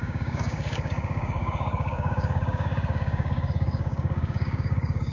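A small engine chugging steadily with a fast, even pulse.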